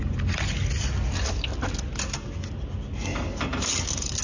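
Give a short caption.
Steel tape measure pulled out and hooked over a steel frame.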